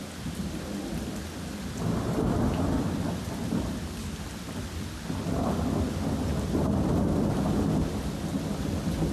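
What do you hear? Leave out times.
Steady rain falling, with thunder rumbling almost without a break, swelling and fading in several long rolls.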